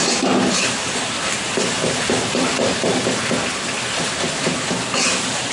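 Flat metal spatula scraping and knocking against an iron kadhai as a thick khoya and sugar-syrup mixture is stirred and pressed. It comes as a run of short strokes, about four a second in the middle.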